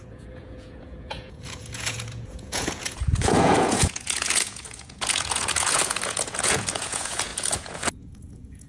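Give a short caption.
A run of short kitchen and baking sounds cut one after another, among them a spatula working sugar in a glass bowl and a rolling pin on dough, with quiet stretches and a brief silent gap between them.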